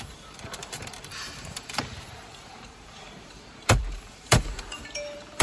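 Hands thumping the plastic air-conditioner vent panel of a BMW X5 F15 dashboard back into place, its clips seating: a few light clicks, then three sharp thumps close together near the end.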